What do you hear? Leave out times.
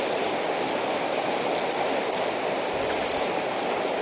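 Steady rush of a flowing river, an even hiss of moving water.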